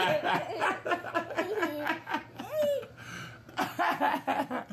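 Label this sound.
laughter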